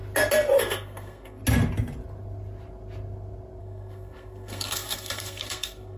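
Small clicks and knocks on a tabletop: a brief rattle, one sharp knock about one and a half seconds in, then a run of quick clicks near the end.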